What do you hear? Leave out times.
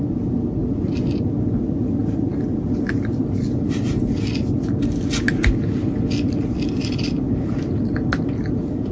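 A domestic cat chewing dry kibble.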